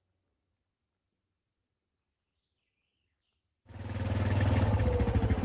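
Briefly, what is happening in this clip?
A steady high insect chorus with a few faint bird chirps.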